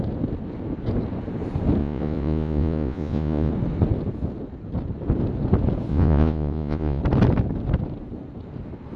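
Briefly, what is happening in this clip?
Wind buffeting the microphone.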